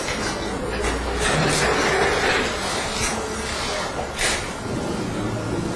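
Rustling handling noise for about a second, then a single sharp click a little after the midpoint.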